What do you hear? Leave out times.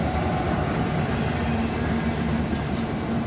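Freight train's diesel locomotives passing slowly, their engine sound growing louder as they come alongside.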